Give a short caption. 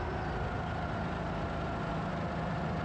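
Racing kart engine heard onboard at speed, its tone climbing and falling as the kart accelerates along the straights and lifts for corners, with heavy rumble from vibration and wind. The engine holds its highest pitch through a long stretch.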